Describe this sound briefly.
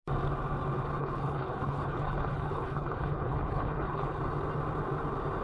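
Steady engine and road drone of a car cruising on a highway, heard from inside the cabin, with a constant low hum.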